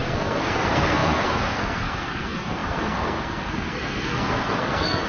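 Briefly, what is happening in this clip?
Steady rushing noise like heavy surf.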